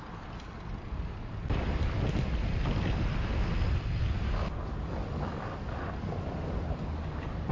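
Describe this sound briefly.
Wind rushing over an action camera's microphone and bike tyres rolling on tarmac during a fast downhill ride.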